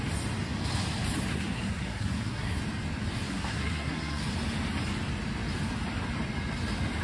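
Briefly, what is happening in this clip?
A train rolling past: a steady, loud rumble of its cars on the rails.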